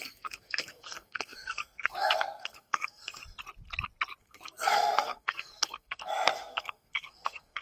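English springer spaniel lapping water from a mug, a rapid run of wet laps and mouth clicks in spells with short pauses.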